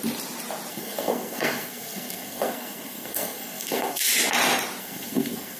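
Small white plastic plug connectors and wires of an e-bike controller's harness being handled and fitted together, with scattered light clicks and rustles. Two sharper clacks a little over three and a half seconds in are the loudest.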